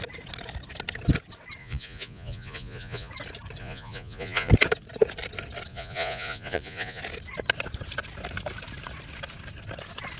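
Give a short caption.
Brush scrubbing a Lambretta scooter's engine casing wet with cleaning fluid: wet scraping strokes with scattered clinks and knocks of the metal casing being shifted on concrete.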